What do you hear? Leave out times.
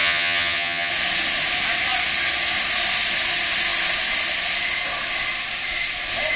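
Log flume water rushing steadily along the ride channel: a broad, even hiss that holds at one level throughout, with faint steady tones beneath it.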